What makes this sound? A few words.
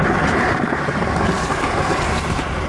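skateboard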